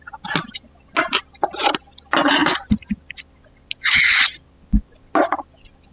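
Handling sounds of an e-bike hydraulic brake lever and its lever checking tool as the tool is pulled off and set aside: scattered light clicks and knocks, a short scraping sound about three and a half seconds in, and a dull knock about a second later.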